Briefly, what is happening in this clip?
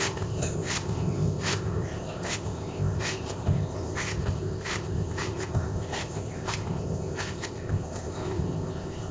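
A small knife cutting through a peeled loofah held in the hand, slicing it into rounds.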